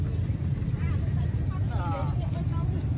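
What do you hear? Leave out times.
Street ambience.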